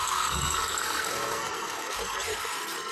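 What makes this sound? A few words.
milling machine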